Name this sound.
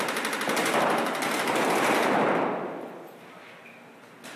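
paintball marker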